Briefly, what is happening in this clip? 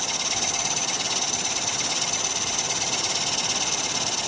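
Wood lathe running with a turning tool cutting into a spinning wooden bowl, a steady hiss of shavings over the machine's hum.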